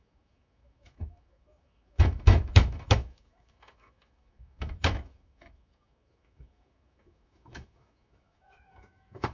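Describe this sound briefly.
Knocks and thuds of work on wooden boards.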